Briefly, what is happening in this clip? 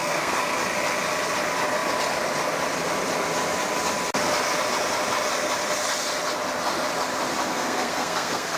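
Steam-hauled passenger train running, heard from an open coach: steady rumble and clatter of wheels on rail with a steady high squealing tone on the curve.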